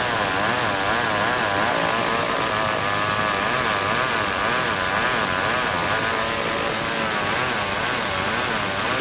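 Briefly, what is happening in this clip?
Old two-stroke chainsaw ripping lengthwise through a hard marsawa batu timber beam, the engine running steadily under load, its pitch wavering slightly up and down as the chain bites.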